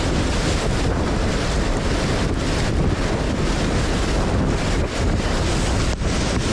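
Loud, steady rush of whitewater heard up close from a kayak running a rapid, with splashing as the bow punches through foaming waves.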